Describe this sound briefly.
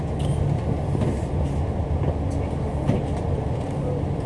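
Dennis Enviro500 MMC double-decker bus heard from inside on the upper deck: the engine and drivetrain tone drops as it slows, rises as it pulls away, holds steady.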